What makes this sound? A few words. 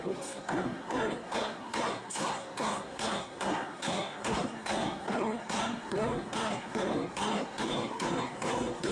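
forging hammer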